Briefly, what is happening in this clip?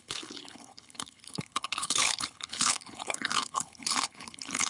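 Close-miked biting and chewing of a roasted German pork hock's crispy skin.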